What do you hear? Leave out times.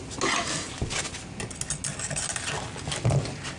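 Irregular light clicks and small metallic ticks from a precision screwdriver and tweezers on the screws and metal shield plate inside an opened iPhone 12 Pro.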